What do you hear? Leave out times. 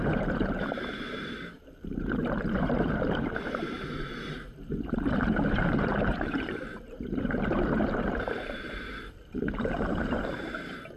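Scuba regulator breathing heard underwater: slow, regular cycles of the demand valve's hiss on each inhale alternating with a rush of exhaled bubbles.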